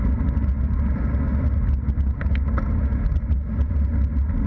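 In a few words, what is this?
wind noise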